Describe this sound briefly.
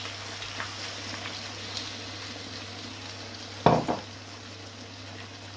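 Food sizzling steadily in a hot cooking pan.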